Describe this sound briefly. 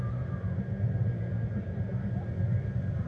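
A loud, steady low rumble with a thin, constant high whine over it.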